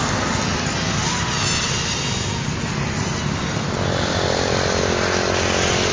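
Syma X20 mini quadcopter flying, its small propellers and motors giving a steady whine over a low rumble, the pitch shifting briefly about two seconds in.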